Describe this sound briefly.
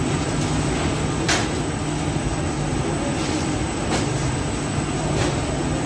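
Industrial conveyor bread oven running with a steady low mechanical hum, from its burner, fans and conveyor. A few sharp clicks and knocks sound over it.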